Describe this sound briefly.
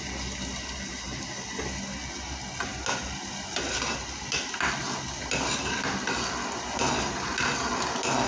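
A utensil clinking and knocking against a pot while water is stirred into a whirlpool for poaching an egg.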